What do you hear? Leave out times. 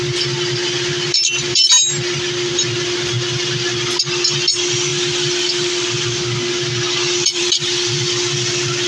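Steady machine hum with one held tone, overlaid by scattered sharp metallic clinks, about nine in all, as steel pieces are handled.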